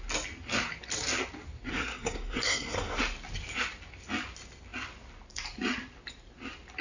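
Crunchy chewing of frosted corn flakes in milk, mixed with a metal spoon scraping and clinking in a ceramic bowl while scooping. A string of short crisp crunches and clicks, one sharper than the rest about two and a half seconds in.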